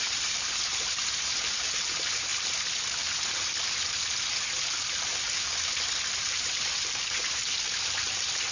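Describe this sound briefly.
Steady rain falling, an even hiss.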